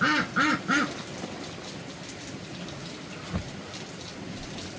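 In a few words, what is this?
animal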